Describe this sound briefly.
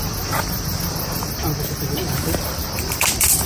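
Insects chirping steadily in a continuous high-pitched drone.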